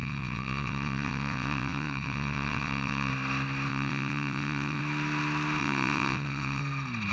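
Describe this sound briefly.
A 190cc pit bike's single-cylinder four-stroke engine at full race pace, heard from on board. Its revs climb under acceleration, dip sharply at each gear change and fall away more slowly when braking for corners.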